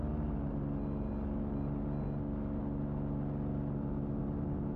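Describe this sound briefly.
Paramotor engine and propeller running steadily in flight, heard from the pilot's seat.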